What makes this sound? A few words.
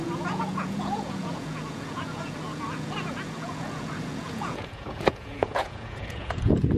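car engine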